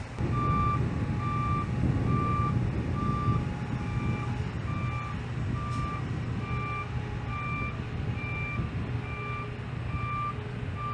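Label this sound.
backup alarm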